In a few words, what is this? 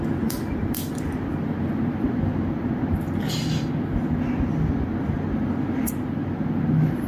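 needle handling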